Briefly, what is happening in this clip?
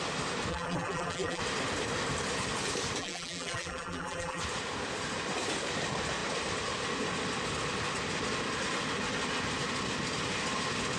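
Two passenger trains running side by side on adjacent tracks, heard from the open door of one coach: wheels clattering over rail joints amid a steady rush of rolling noise and air.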